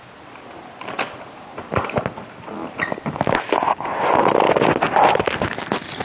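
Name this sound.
wrapping paper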